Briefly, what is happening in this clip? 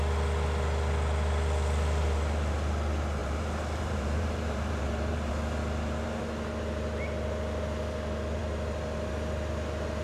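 Large diesel engine running steadily at a constant speed, a deep drone with a few steady tones above it.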